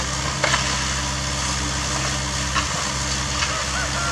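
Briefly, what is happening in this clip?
Caterpillar 307E2 mini excavator's diesel engine running steadily under digging load, with occasional sharp knocks of rocks and soil against the bucket.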